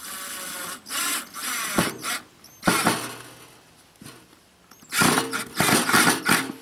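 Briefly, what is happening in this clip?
Cordless drill/driver driving screws into wood, its motor whining in short stop-start bursts.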